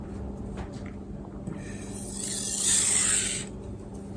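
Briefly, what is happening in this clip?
SG2 steel kitchen-knife blade drawn in long strokes across an 800-grit Japanese water stone.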